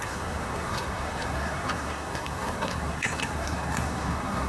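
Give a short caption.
Close-miked eating of fried fish.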